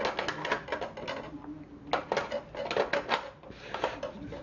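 Rapid clicking and rattling of hard plastic and batteries being handled while batteries are fitted into a Felix the Cat motion clock. The clicks come in two bursts with a short pause between.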